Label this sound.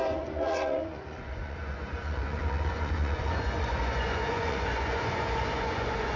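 freight train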